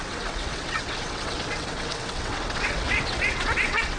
Paseo de la Senda, Griñón, Madrid, España - Tarde en el parque del río con patos
Domingo tarde en un parque muy chulo de Griñón donde hay un pequeño río donde viven patos. Los sonidos de aves que se escuchan son Ánade Real (Anas platyrhynchos). Hay de todas la edades, adultos, medianos y también patitos pequeños con sus mamás. Suele pasar mucha gente por la zona a darles de comer y suelen ponerse nerviosos cuando eso ocurre, deseando coger un trocito de comida. Cerca de nosotros había unos patitos adolescentes pidiéndonos comida. También se puede escuchar el sonido de los pequeños escalones en el río que hacen pequeñas cascadas, y una fuente grande con una tinaja de donde sale agua en cascada. La gente pasar... los niños emocionados con los patitos...
Comunidad de Madrid, España, June 2020